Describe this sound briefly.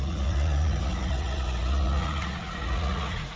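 A road vehicle going by.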